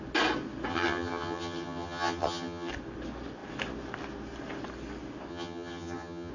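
Handling noise from wound-dressing supplies: a few short, sharp crinkles and clicks in the first half, the loudest about half a second in, over a faint low hum.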